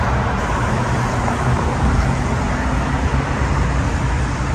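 Steady low hum of motor vehicles with an even background of road noise; nothing starts or stops.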